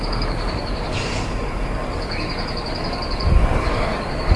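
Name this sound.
insects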